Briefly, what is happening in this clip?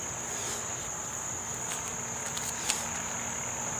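Steady high-pitched buzz of insects.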